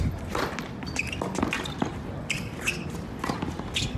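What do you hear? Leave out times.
Tennis balls struck by rackets and bouncing on a hard court during a doubles rally: a run of sharp knocks.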